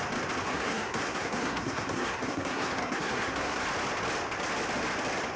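Firecrackers packed inside a burning Dussehra effigy going off in a very loud, dense, continuous crackle of overlapping cracks.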